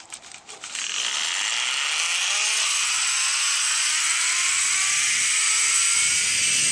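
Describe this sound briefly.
Zip line trolley pulleys running along the steel cable.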